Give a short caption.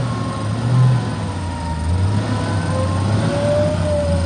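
Electric winch on the front bumper of a Toyota Land Cruiser 80-series whining under load as it pulls the truck through deep mud, its pitch wavering with the strain, over the low running of the engine.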